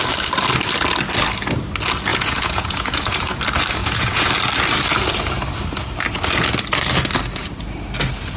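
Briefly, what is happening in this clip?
Plastic and foil packaging being torn open and unwrapped by hand, crinkling and rustling irregularly.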